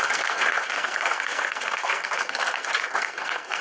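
Audience applauding, with many hands clapping at once at a fairly even level.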